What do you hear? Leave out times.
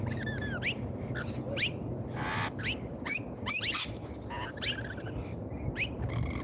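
Rainbow lorikeets screeching and chattering in short, shrill calls that come in quick clusters throughout, some loud and some fainter, over a faint steady background.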